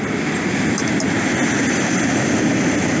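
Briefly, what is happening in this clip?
A metal spoon clinking a few times against a speckled enamel pot while stirring vegetables, over a steady rushing noise.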